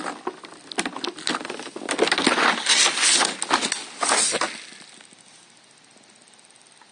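Handling noise: dense crackling and clicking from the phone being moved about and from the clear plastic packaging of the snap circuits kit. It stops about four and a half seconds in.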